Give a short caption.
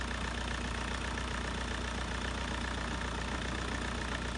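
Common-rail diesel engine idling steadily, heard close up in the engine bay.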